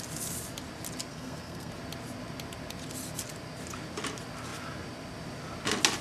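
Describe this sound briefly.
Laptop case parts being handled and set down on a workbench.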